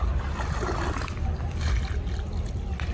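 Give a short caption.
Pond water scooped with a long-handled dipper and splashed onto a vegetable bed.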